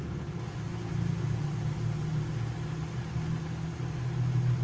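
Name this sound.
mechanical hum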